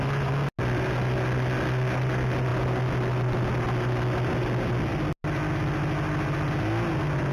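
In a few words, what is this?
snowmobile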